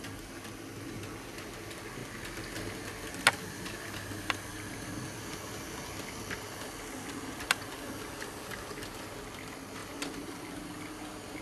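HO-scale model steam train running along the layout: a steady hum of the locomotive's motor and the wheels rolling on the track, with a few sharp clicks, the loudest about three seconds in and another about seven seconds in.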